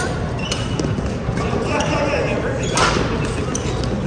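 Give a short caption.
Badminton rally: sharp racket strikes on the shuttlecock.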